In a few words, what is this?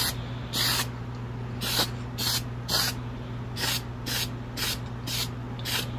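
spray can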